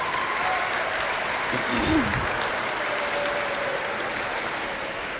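An audience clapping steadily in a large gymnasium, dying away a little near the end.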